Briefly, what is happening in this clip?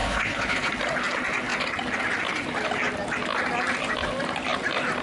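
A large flock of mallards quacking without pause, many calls overlapping.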